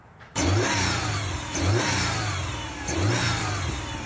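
Turbocharged Subaru WRX flat-four engine revved in short throttle blips, about one every 1.3 s, four in all, each followed by a falling whoosh through the open aftermarket cone-filter intake. The engine sound comes in abruptly about half a second in.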